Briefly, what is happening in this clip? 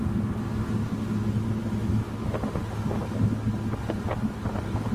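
Outboard motor of a motorboat running steadily at speed while towing, a low even drone, with wind buffeting the microphone and the rush of the churning wake.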